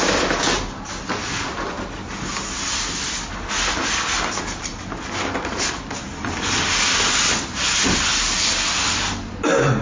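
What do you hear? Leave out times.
Cardboard box lid being worked loose and pulled off foam packaging: uneven bursts of cardboard rubbing and scraping against foam.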